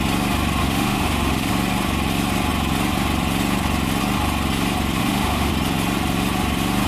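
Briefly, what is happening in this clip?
Predator 8750 inverter generator's engine running steadily.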